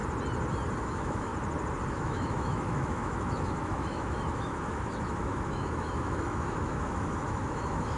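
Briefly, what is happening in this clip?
Outdoor background.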